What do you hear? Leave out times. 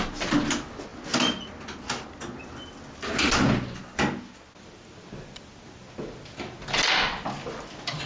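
Doors being opened and shut: a series of latch clicks, knocks and door thuds.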